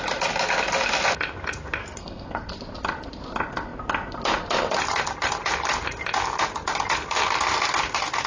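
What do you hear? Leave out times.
Glass marbles rolling down a wooden wave-shaped slope track and spilling into a plastic toy dump truck's bed: a dense, rapid clatter of marbles clicking against each other and the wood.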